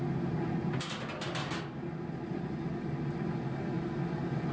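Metal grill grate clattering, four or five sharp rattles in quick succession about a second in, as the grate is slid across the grill's rails, over a steady low hum.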